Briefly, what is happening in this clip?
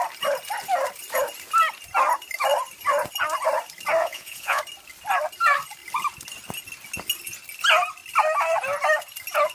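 A pack of beagles baying in full cry on a rabbit's trail, many voices overlapping.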